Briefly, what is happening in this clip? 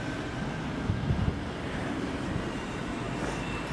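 Alstom Citadis X05 tram of Paris line T9 pulling away from the platform: a steady low running hum under city traffic.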